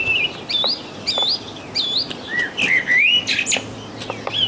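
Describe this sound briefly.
A songbird singing faintly.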